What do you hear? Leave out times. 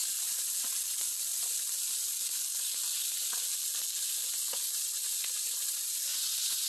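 Chicken wings sizzling on a barbecue grill grate, a steady hiss with scattered small pops.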